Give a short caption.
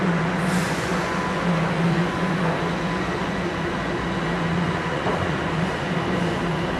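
Steady mechanical hum of station machinery.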